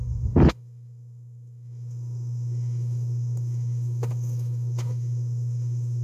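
Two short knocks about half a second apart near the start, then steady outdoor background: a low hum with a faint high hiss, dipping quieter for about a second before it comes back.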